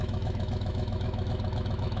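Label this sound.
truck engine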